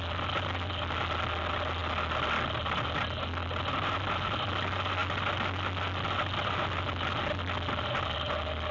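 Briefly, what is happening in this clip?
Yamaha Big Bear 400 ATV's single-cylinder four-stroke engine running at a steady, even pitch as the quad wades through a shallow creek, water churning around the wheels.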